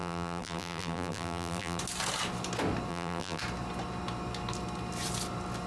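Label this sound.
plastic wrapper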